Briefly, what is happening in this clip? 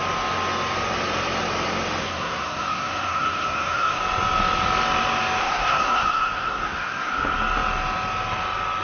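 Kyvol V20 cordless stick vacuum running on a hardwood floor, a steady motor whine over a rush of airflow. The pitch shifts a couple of times as the suction speed is switched between settings.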